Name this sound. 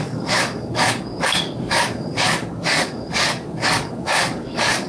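fur rubbing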